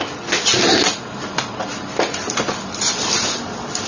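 Crinkling and rustling of a bubble-wrap packing bag and paper leaflets being handled, in irregular bursts, loudest about half a second in.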